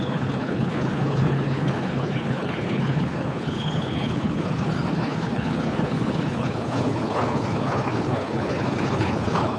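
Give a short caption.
Ships' engines droning steadily across the harbour as tugboats push a container ship out of port.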